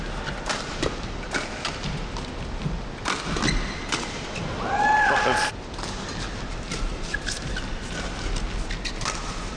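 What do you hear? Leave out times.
Badminton shuttlecock struck back and forth by rackets in a fast doubles rally: a quick run of sharp cracks.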